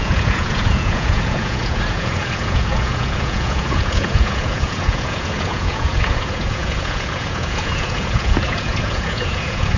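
Shallow creek water trickling steadily.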